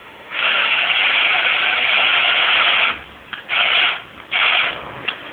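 Small LEGO Technic electric motor running, whirring steadily for about two and a half seconds, then two short whirs and a few light clicks.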